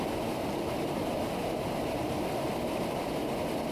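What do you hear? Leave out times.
A small rocky mountain stream running over stones: a steady rush of water.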